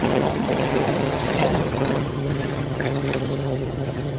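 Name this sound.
boat engine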